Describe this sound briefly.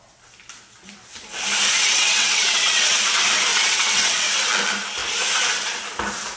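Corded drill with a paddle mixer churning thin-set mortar and water in a plastic bucket.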